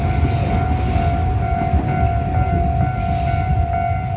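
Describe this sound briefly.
Train pulling away from a station platform: a low rumble of running gear fading off, with a steady high-pitched tone running underneath.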